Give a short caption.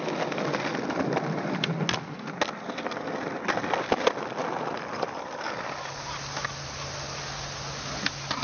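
Skateboard wheels rolling over rough pavement, with several sharp clacks of the board hitting the ground as tricks are popped and landed.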